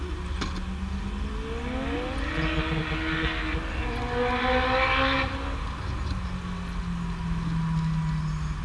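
Electric motor and gear whine of an Axial SCX10 radio-controlled rock crawler as it powers up a steep rock, rising in pitch from about a second in to about five seconds in. A rough scrabbling noise rides over it during the climb, and it settles to a lower, steady whine after the crawler tops the rock.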